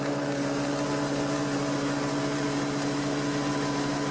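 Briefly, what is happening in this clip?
Nissan A15 four-cylinder engine of a Prochem Performer 405 truck-mount carpet cleaner running steadily.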